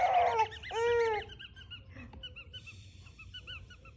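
Rubber giraffe squeaky toy squeaking as it is squeezed: a loud squeak about a second in, then a run of short, higher squeaks.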